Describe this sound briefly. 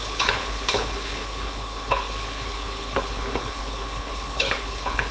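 Chicken, onion and curry powder frying in a stainless steel pot with a steady sizzle, while a plastic spatula stirs and scrapes, knocking irregularly against the pot's sides and bottom.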